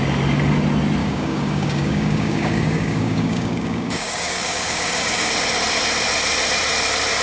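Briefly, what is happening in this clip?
Diesel engine of a FAW truck loaded with logs, running under heavy load with a steady drone.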